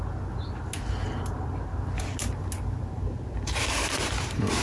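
Close handling noise: a few faint clicks, then from about three and a half seconds in a louder crackly rustle with sharp clicks, as fingers work the diamond painting canvas and its plastic cover film near the microphone.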